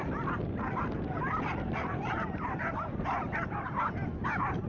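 Dogs yelping and whimpering in quick, short high calls, several a second, over a steady low noise.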